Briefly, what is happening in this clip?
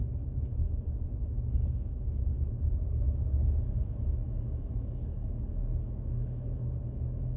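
Car driving along a road: a steady low rumble of tyres and engine.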